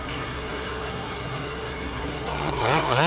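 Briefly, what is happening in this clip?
Chainsaw running in a tree.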